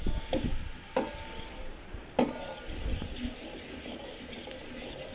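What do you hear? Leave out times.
Metal spatula scraping and clinking against a metal pan as okra is stir-fried, over a steady sizzle.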